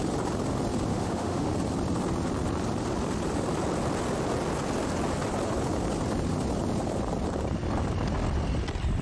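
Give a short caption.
Harley-Davidson Milwaukee-Eight 114 V-twin with an S&S 475 cam, running steadily at road speed, buried in a heavy, steady rush of wind over the microphone.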